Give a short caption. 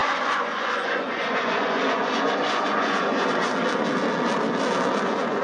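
Eurofighter Typhoon's twin Eurojet EJ200 turbofans as the jet flies a tight banking turn: loud, steady jet noise with a crackling edge.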